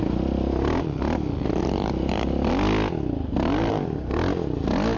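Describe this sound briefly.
Single-cylinder engine of a 2019 Yamaha Raptor 700R sport quad, heard from on board while riding, revving up and dropping back again and again as the throttle is worked. Bumps and rattles from the machine jolting over rough sand come through as well.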